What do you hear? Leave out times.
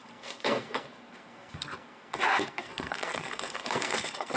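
Irregular crinkling and rustling of plastic shrink wrap and foil-wrapped trading card packs being handled, pulled from their boxes and stacked, with light knocks as packs are set down on the table.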